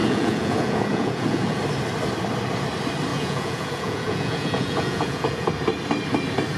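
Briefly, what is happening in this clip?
Intermodal double-stack freight cars rolling past close by: a steady rolling rumble of steel wheels on rail.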